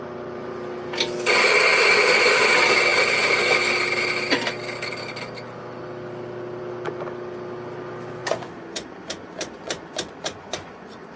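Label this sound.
coffee grinder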